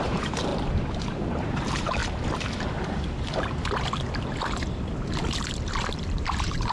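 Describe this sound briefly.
Wind rushing on the microphone over water.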